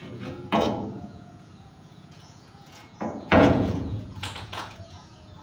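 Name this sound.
scrubbing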